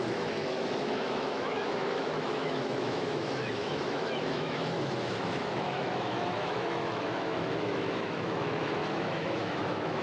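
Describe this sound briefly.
Several dirt-track race car engines running together as the cars lap the oval. The overlapping engine notes keep rising and falling in pitch, with no let-up in loudness.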